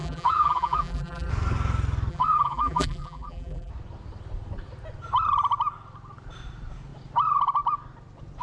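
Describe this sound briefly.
Green pigeons calling.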